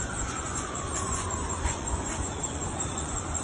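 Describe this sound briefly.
Outdoor ambience: a steady low rumble under a faint whine that slides slowly down in pitch and back up.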